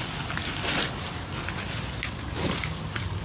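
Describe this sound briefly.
Dry straw and grass rustling as it is pulled up and stuffed into a sack.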